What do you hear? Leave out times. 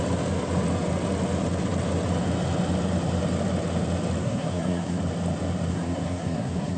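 Kubota AR96 combine harvester running steadily while harvesting rice, a constant engine drone.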